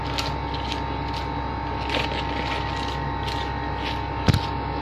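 Chopped salad vegetables being tossed in a bowl: faint rustling and soft clicks over a steady hum, with one sharper knock about four and a half seconds in.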